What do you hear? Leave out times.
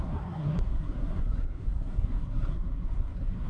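Foden Mk 6 two-stroke diesel engine of a 1967 Foden S21 eight-wheel lorry, heard from inside the cab while driving on the road. The engine note steps to a new pitch several times as gears are changed.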